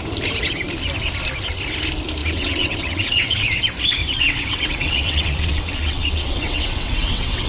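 A flock of ducklings peeping, many short high calls overlapping. Near the end a quick run of higher, rapid chirps joins in.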